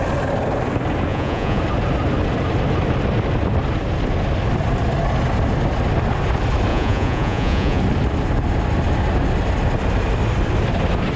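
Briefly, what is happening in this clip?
Sodi racing kart's engine running hard at race speed, its pitch rising and falling through the corners, under heavy wind noise on the onboard camera microphone.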